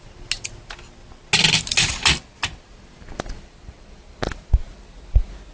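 Laptop motherboard being handled and lifted out of its plastic chassis: a cluster of clicks and rattles about one and a half seconds in, then a few single sharp clicks and taps.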